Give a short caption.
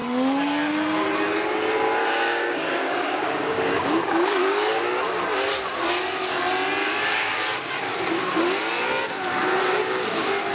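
Drift cars' engines revving up and down over and over, several at once.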